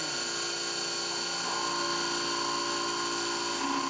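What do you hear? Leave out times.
CNC milling machine running a quarter-inch three-flute cobalt end mill through a metal block: a steady whine with several held tones over a light hiss.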